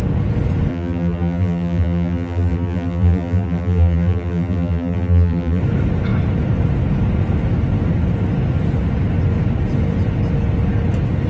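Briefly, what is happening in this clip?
Airliner cabin noise on the descent to land: the engines and airflow give a loud, steady, low rumble through the cabin, with a faint steady whine held on one pitch.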